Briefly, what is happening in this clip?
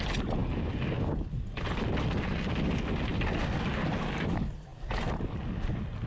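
Wind rushing over the camera microphone with mountain bike tyres rolling fast over a dirt trail, a steady rushing noise that drops away briefly a few times.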